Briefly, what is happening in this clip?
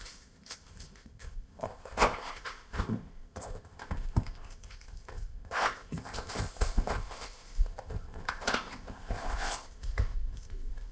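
Cardboard hockey-card blaster boxes being opened by hand and the card packs pulled out and set down: a busy run of irregular clicks, rustles and taps, with two short lulls.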